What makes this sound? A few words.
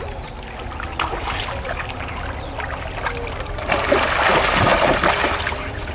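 fish splashing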